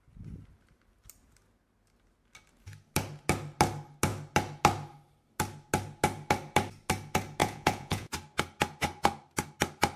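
Rapid mallet blows on a metal rivet setter, setting rivets through thick leather, about three to four sharp strikes a second with a faint metallic ring. The blows start about three seconds in and pause briefly about halfway through.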